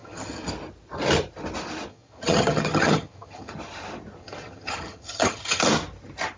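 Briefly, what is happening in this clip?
Irregular scratching, rustling and clicking as hands pick at packing tape on a large cardboard toy box.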